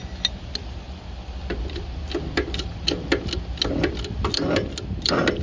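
Hand-pumped bottle-jack shop press working as it presses a new wheel hub bearing into the steering knuckle: a quick series of metallic clicks and short squeaks, coming faster and louder from about one and a half seconds in.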